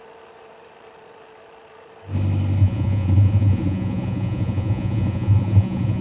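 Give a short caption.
RC model boat's DC 775 electric drive motor running, heard from on deck as a steady mechanical hum.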